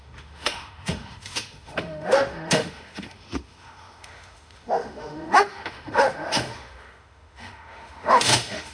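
A dog barking at someone, in about four short bursts.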